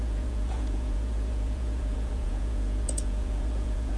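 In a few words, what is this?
electrical hum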